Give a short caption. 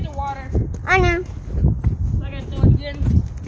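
Phone microphone bumped and rubbed while the phone is carried, giving irregular low thuds.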